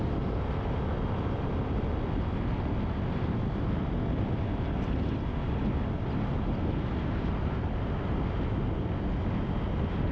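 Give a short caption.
Steady rush of wind buffeting the microphone on a moving bike, with a continuous low rumble of riding.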